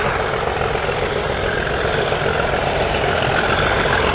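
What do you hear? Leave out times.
Class 37 diesel locomotives with English Electric V12 engines working hard up a bank, growing steadily louder as the train approaches.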